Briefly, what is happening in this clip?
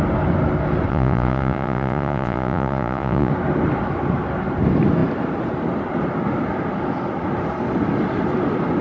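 Chemical tanker's engine running with a steady low drone as the ship passes close by. Gusts of wind buffet the microphone now and then.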